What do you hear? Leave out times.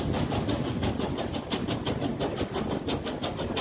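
USATC S160 2-8-0 steam locomotive working a train, heard from a coach: a steady rhythm of exhaust beats and wheels running on the rails.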